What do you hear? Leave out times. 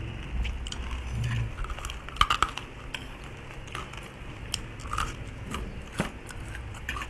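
Close eating sounds: biting and chewing crispy pata (deep-fried pork knuckle) and garlic.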